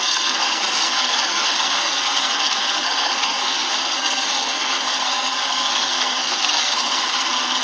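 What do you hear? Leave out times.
Optare Solo bus engine running with its noisy fault, heard from inside the passenger saloon as a steady, loud, scraping mechanical noise with no let-up.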